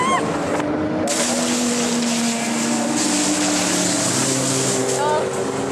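Fast ride on a wooden toboggan: a steady rushing noise of wind on the microphone and sled runners on packed snow, with children's voices calling out over it, brief high shouts near the start and near the end and long drawn-out calls in between.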